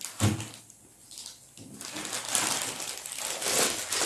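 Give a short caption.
Clear plastic wrapping crinkling as a wrapped Logitech MK275 keyboard is handled.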